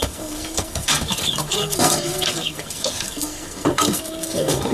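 Chickens clucking, with short high chirps and scattered sharp knocks and clicks.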